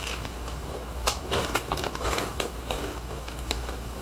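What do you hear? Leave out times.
A plastic snack wrapper crinkling while a snack is bitten and chewed, with soft crunching and a scatter of sharp crackles.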